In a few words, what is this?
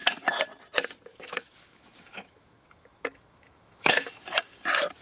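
camp kettle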